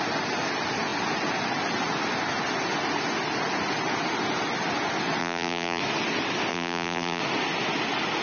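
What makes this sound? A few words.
stream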